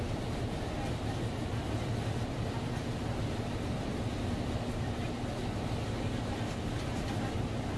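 Cabin noise inside a 2007 NABI 60-BRT articulated bus cruising at a steady pace: the Cummins Westport ISL G natural-gas engine's low, steady hum mixed with road and tyre noise.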